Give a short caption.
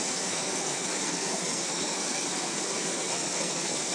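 Two-colour Aurelia Elite sheet-fed offset printing press running: a steady, even mechanical noise with a strong high hiss and faint steady tones.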